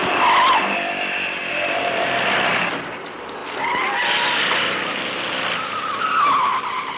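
Car engines running, with three short, wavering tyre squeals as the cars skid.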